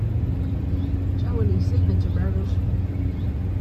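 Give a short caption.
Car engine idling with a steady low hum, heard from inside the cabin; a few faint, brief voice fragments come and go over it.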